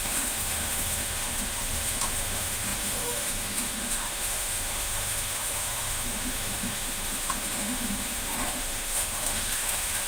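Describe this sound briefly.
Cubed potatoes sizzling in a metal kadhai over a gas flame, with a steady hiss, while a metal spatula scrapes and clinks against the pan as they are stirred.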